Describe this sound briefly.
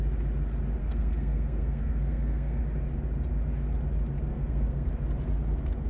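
Steady low rumble of a moving car's engine and tyres heard from inside the cabin.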